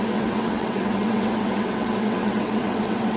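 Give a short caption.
A steady appliance hum over a faint hiss.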